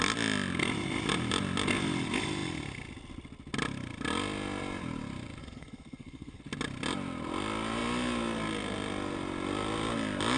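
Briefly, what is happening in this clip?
Dirt bike engines running close by, revved up and down over and over.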